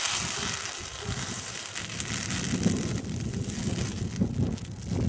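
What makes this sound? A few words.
fire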